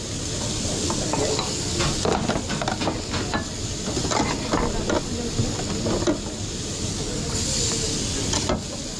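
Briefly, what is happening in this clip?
Food sizzling in a hot pan, with a steady hiss, while a utensil stirs it, clinking and scraping against the pan many times.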